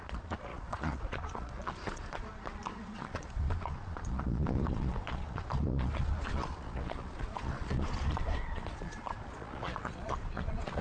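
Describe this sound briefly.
A ridden filly's hooves striking an asphalt road in a quick, even run of hoof beats at a walk.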